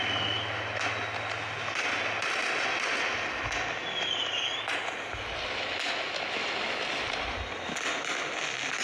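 Recorded fireworks played from a tablet into the lectern microphone: repeated sharp bangs and crackles over a steady hiss, with two short whistles, one right at the start and one about three and a half seconds in.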